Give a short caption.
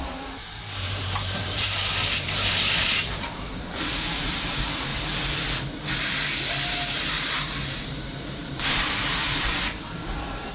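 Hoffmann indexable carbide drill (21.7 mm, aluminium inserts) drilling dry into a 6082 aluminium block on a Hermle C400 machining centre at 2,900 rpm.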